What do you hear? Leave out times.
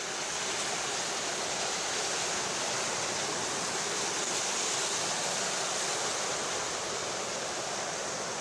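Ocean surf breaking and washing up a sandy beach: a steady rushing of waves and foam that swells gently now and then.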